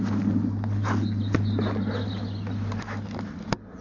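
Handling noise from a handheld laser rangefinder being held up against a camera lens: a few soft, irregular knocks and rustles, with a sharper click near the end, over a steady low hum.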